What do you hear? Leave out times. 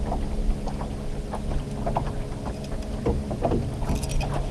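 Boat motor running steadily at trolling speed, a continuous hum, with scattered light ticks and knocks over it.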